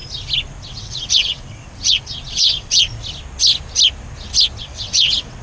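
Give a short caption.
House sparrows chirping.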